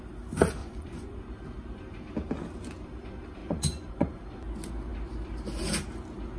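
Kitchen knife on a wooden cutting board while julienning carrots: one firm chop about half a second in, then a few lighter knocks and scrapes as the blade works across the board, spaced out rather than in a steady chopping rhythm.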